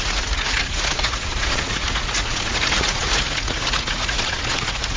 corn, Šturmovci, Slovenia - leftovers
playing with few dried corn stalks
30 September 2012, 16:20